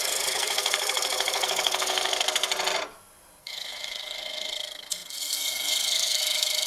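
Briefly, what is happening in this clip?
Lathe gouge cutting the inside of a spinning butternut bowl, a steady scraping, rushing cut with shavings coming off.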